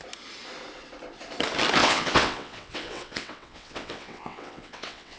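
Rustling and handling noise with scattered clicks, loudest about one and a half seconds in.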